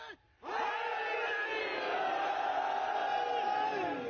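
A single voice ends a long held call, and after a brief pause a large crowd answers with a loud drawn-out shout in unison, sustained for about three seconds before it starts to fade.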